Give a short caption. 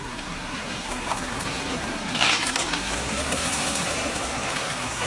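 Steady outdoor vehicle and traffic noise.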